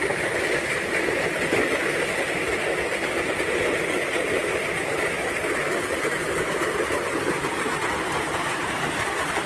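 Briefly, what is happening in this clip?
Water of a small rocky stream rushing steadily over a little fall between boulders, an even unbroken rush.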